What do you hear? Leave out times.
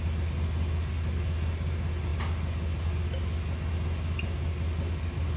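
Steady low hum throughout.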